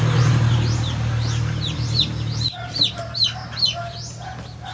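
Chicks peeping: many short, falling high peeps, a few a second, standing out more clearly from about halfway through, with a few low clucks from a hen. A steady rushing noise with a low hum covers the first half and then drops away.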